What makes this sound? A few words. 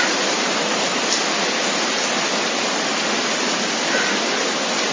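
rain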